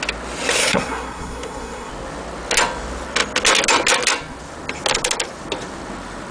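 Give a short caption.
Mettoy Supertype metal toy typewriter being worked by hand: sharp mechanical clicks and clacks from its type lever and selector dial, coming in irregular clusters of rapid clicks with short pauses between.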